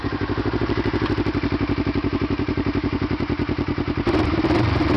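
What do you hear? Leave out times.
Kawasaki Ninja 250R parallel-twin engine breathing through a full Tyga exhaust system: after a few faint clicks.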